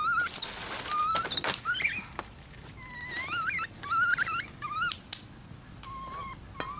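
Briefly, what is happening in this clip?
A puppy whining: many short, high, rising whimpers in clusters, with a couple of sharp knocks among them.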